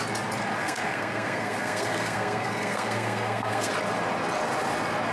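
A few scattered footsteps on gravel and concrete debris, sharp clicks roughly a second apart, over a steady outdoor background hiss.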